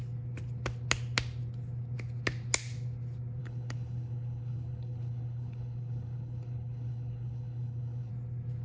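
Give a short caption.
Hands handling wet clay on a work board.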